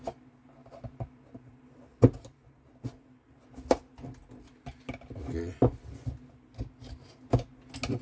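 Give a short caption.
Small screwdriver prying at the plastic housing of a CAS3 key-control module: irregular sharp clicks and scrapes as the tip works along the seam and the case latches give, with a few louder snaps.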